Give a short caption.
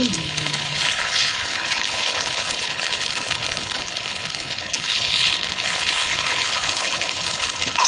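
Egg omelette frying in a flat pan over a wood fire.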